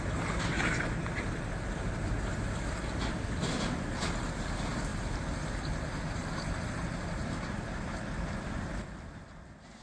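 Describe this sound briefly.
Heavy trucks' diesel engines running steadily.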